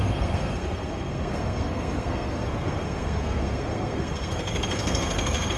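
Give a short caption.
Steady road traffic or vehicle noise, a constant low rumble.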